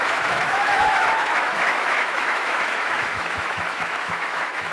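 A large audience applauding: steady, dense clapping that carries on throughout.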